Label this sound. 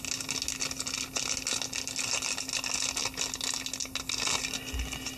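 handling materials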